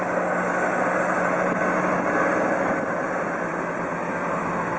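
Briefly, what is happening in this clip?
A John Deere tractor's diesel engine running steadily under load as it works a JF Z200-Hydro/E energy-willow harvester, under a dense mechanical din. The engine pitch drifts slightly up and down.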